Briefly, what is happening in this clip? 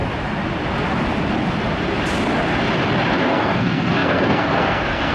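Jet engines of an American Airlines Airbus A321 moving along the runway.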